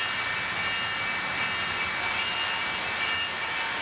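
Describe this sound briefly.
O-gauge model trains running on three-rail track with a steady rolling hum and hiss.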